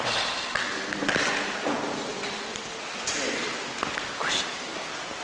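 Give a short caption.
Room tone of a hall during a pause in talk: steady hiss with scattered small knocks and clicks and faint murmured voices.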